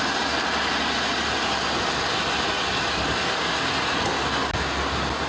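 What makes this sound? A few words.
steam locomotive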